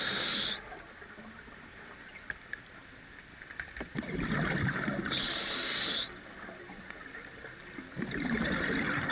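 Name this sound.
scuba regulator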